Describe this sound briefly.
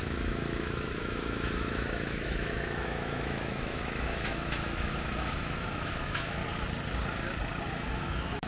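Street noise: a steady low rumble with people's voices and a few light clicks.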